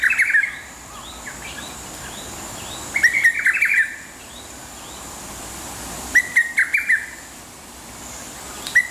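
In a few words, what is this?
cuckoo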